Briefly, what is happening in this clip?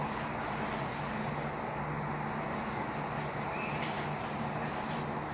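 Felt-tip marker scribbling on paper in quick repeated strokes as a drawing is coloured in, over a steady low hum.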